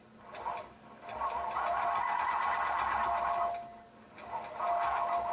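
Longarm quilting machine stitching in short runs under free-motion control: a brief spurt about half a second in, then two longer stretches of steady running stitching with a short pause between.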